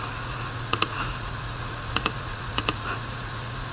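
Computer mouse clicking: a single click about a second in, then two quick pairs of clicks a little after two seconds and near three seconds, over a faint steady hum.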